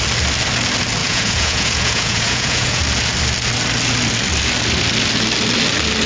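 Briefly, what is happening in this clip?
Heavy rain beating steadily on a car's windshield and roof, heard from inside the moving car.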